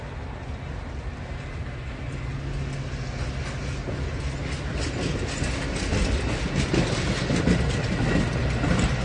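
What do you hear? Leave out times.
Metra commuter train's stainless-steel Budd bilevel coaches rolling past as the train pulls out, the wheels clicking over rail joints.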